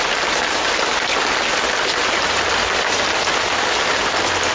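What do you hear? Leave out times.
Steady rain falling, a dense hiss with many individual drops ticking sharply.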